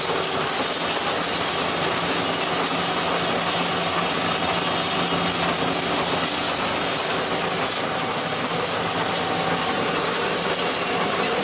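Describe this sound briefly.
Trommel screen running steadily: its electric drive motors hum, the mesh drum turns, and soil sifts through the screen and pours off the discharge conveyor. The result is an even mechanical noise with a hiss and no breaks.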